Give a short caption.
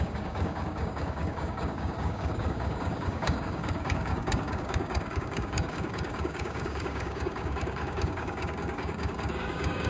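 Motorized sugarcane juice crusher running steadily, its rollers crushing cane stalks with dense crackling over the machine's drone.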